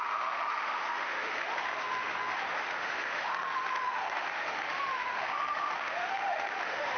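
Audience applauding steadily, with voices calling out over the clapping.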